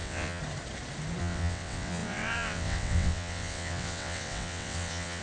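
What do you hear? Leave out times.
A flock of sheep being herded, bleating now and then.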